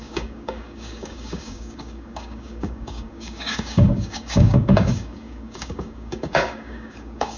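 A spoon scraping and tapping as ice cream is scooped from a cup into a glass blender jar, with a few soft thumps around the middle as clumps drop in.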